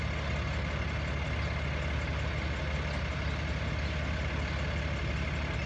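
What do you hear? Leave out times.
Engine idling steadily: an even, low rumble with a thin, steady whine above it.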